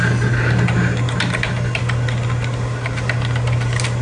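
Scattered, irregular clicks of keys being pressed on a computer keyboard, over the steady low hum of a running desktop PC.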